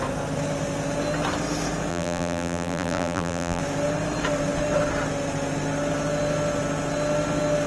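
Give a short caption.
JCB 3DX backhoe loader's diesel engine running steadily under the working hydraulics as the backhoe bucket digs out a tree stump.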